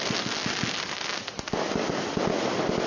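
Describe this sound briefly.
Aerial fireworks bursting in quick succession: dense sharp cracks and pops over a steady hiss.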